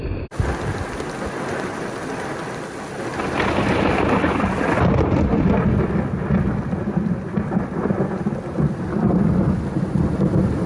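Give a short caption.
Heavy rain falling steadily during a thunderstorm.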